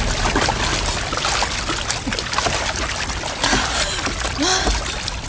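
Sea water sloshing and gurgling, with small scattered bubbly splashes.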